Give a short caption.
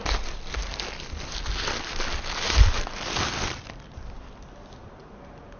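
Unboxing: a cardboard box being opened and handled with knocks and scrapes.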